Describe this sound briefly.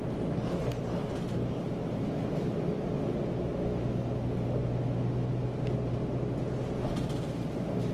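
Cummins ISL inline-six diesel of an Orion VII Next Generation transit bus running under way, heard inside the passenger cabin as a steady drone with road noise, its engine note shifting up and down a few times.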